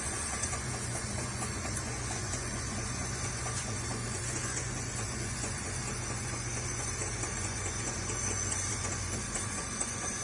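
Metal lathe running with its chuck spinning a shaft and welded flange: a steady low mechanical hum, easing slightly near the end.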